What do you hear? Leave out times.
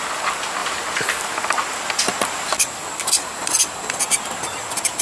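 Machete blade shaving and splitting thin bamboo sticks on a wooden stump.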